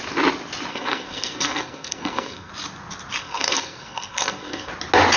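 Pringles crisps being bitten and chewed: a run of irregular crisp crunches, with the loudest bite near the end.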